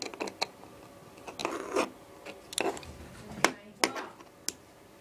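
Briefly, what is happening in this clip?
LEGO bricks being handled and pressed together: a scattered string of short, sharp plastic clicks and rattles.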